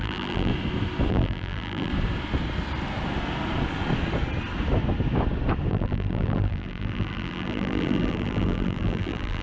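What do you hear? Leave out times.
Diesel engine of a Komatsu PW98MR-6 wheeled excavator running steadily while the machine drives on its wheels.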